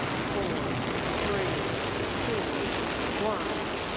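Steady roar of a rocket launch from a sampled launch broadcast, with a voice faintly audible beneath it.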